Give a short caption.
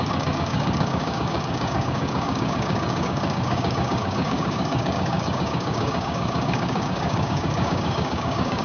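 Small wooden fishing boat's engine running steadily, with an even, unchanging low pulsing.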